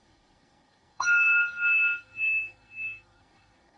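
A meditation bell struck once, ringing with a slow pulsing wobble that fades over about two seconds and then cuts off suddenly.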